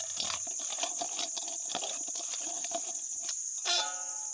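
A hand squelching and tapping through wet masala paste in a stainless steel bowl, mixing in a little water, over the steady high chirping of crickets. About four seconds in there is a short, louder pitched sound.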